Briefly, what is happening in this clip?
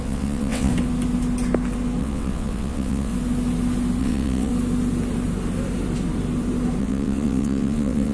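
Steady hum and low rumble of a train.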